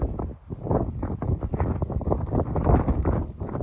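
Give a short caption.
Horse's hoofbeats at an extended trot on a dirt arena, an irregular run of dull knocks.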